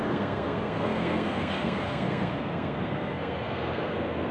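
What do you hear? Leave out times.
Road traffic noise heard while riding along a busy city street: a steady rumble of vehicle engines and tyres, mixed with wind noise on the microphone.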